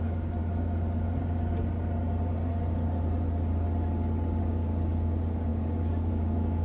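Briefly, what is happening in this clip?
Farm tractor engine running steadily, heard from the hood beside the exhaust stack: a loud, even, deep drone with a few steady tones above it that hold unchanged throughout.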